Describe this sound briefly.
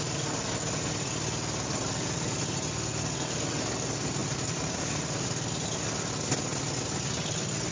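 Motorized outrigger boat's engine running steadily while under way, a continuous loud drone with a constant rush of noise over it.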